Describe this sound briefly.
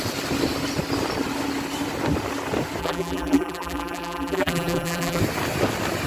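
Iarnród Éireann diesel commuter train running into the station along the platform, its engines giving a steady low drone and hum.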